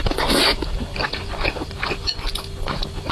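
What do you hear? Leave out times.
Close-miked eating of spicy instant noodles.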